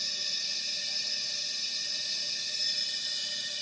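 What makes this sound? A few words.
air leak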